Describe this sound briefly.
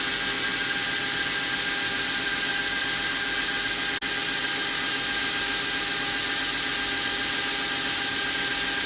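Belt grinder running, with a steel knife blade held in a bevel jig ground against the moving belt: a steady hiss of abrasive on steel over the machine's whine.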